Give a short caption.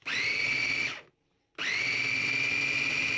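Electric bowl chopper's motor whirring in two pulses as it mixes a thick cottage-cheese batter.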